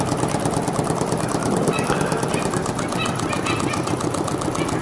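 Small homemade double-acting oscillating (wobbler) engine running slowly, giving a faint, quick, even ticking.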